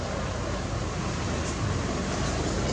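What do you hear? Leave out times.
A motor running steadily.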